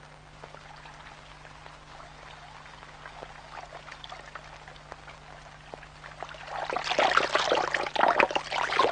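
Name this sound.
water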